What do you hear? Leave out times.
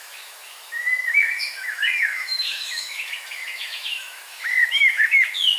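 Birds chirping and calling in short irregular bouts of quick high chirps and trills, over a faint steady background hiss.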